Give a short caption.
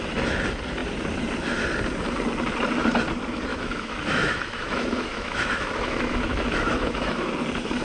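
Wind buffeting an action camera's microphone and knobby tyres rumbling over a dirt trail as a mountain bike rides along, under a steady low hum.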